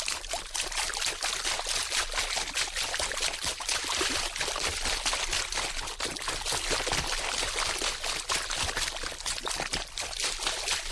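Water splashing: a dense, irregular run of quick splashes that keeps going at an even level.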